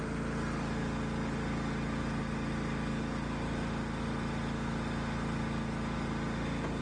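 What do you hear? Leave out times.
John Deere X380 lawn tractor's Kawasaki V-twin engine running steadily at an even speed.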